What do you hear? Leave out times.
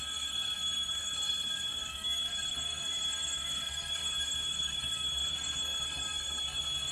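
Railroad level-crossing warning bell ringing continuously with a steady high ring.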